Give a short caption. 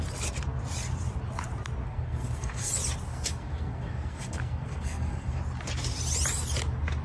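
Outdoor background: a steady low rumble with a few short, high chirps and light clicks scattered through it.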